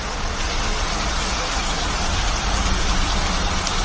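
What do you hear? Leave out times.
Chicken frying in oil in a metal wok, sizzling steadily over a low, steady rumble.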